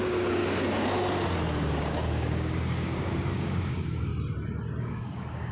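Road traffic passing close by on a busy multi-lane road: engine rumble and tyre noise from cars, swelling in the first couple of seconds and easing off toward the end.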